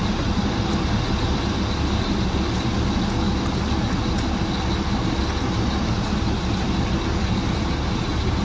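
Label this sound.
diesel engine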